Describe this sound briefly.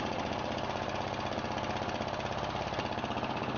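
2002 Kawasaki KLR650's single-cylinder four-stroke engine idling.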